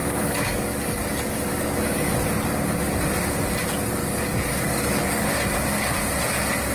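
Tow-behind Bandit brush chipper running steadily while leafy branches are fed into it and chipped.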